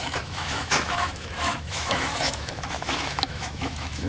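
A bare hand mixing wet refractory cement mud in a plastic bucket: irregular wet stirring noises with a few sharper clicks, over a steady low hum.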